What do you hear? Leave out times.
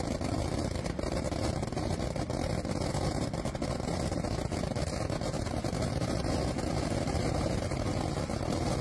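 Massed festival fireworks barrage: firecrackers and shells going off so fast they merge into one unbroken rumble.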